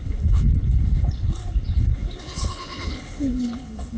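Low rumbling noise in the first half, then a short pitched call and, near the end, a long wavering animal call, of the kind a goat makes.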